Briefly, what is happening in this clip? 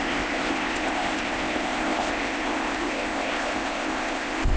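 Shallow rocky stream running, a steady rush of water over stones.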